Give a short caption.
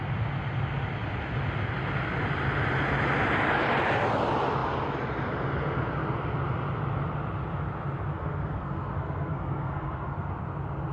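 Jet airliner passing by.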